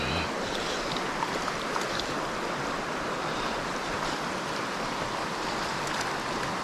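Steady rushing of river current, a constant watery hiss.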